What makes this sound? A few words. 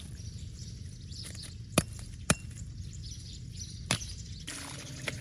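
fish in pan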